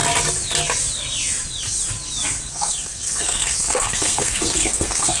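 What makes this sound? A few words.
birds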